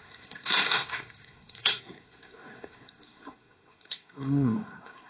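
Close-up eating sounds from gnawing meat off a pork bone: a few sharp mouth smacks and clicks, including a quick pair about half a second in. A short hummed "mm" comes about four and a half seconds in.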